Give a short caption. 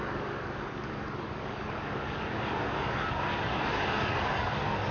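Jet airliner's engines running loud and steady.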